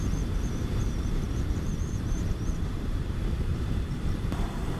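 Wind rushing over the camera microphone of a motorcycle at highway speed, a steady rough rumble, with road and engine noise mixed in.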